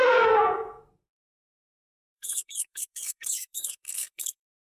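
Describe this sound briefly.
A pet rat squeaking.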